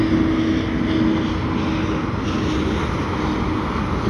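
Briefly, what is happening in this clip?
Steady road noise of a moving vehicle: a low rumble of engine and tyres on the road, with a faint steady hum.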